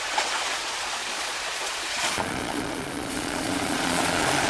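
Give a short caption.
Chicken sizzling over a small charcoal grill: a steady hiss with scattered crackles and pops.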